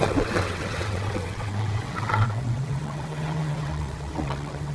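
A low, steady engine hum that shifts in pitch about two and a half seconds in, with a few short faint knocks near the start.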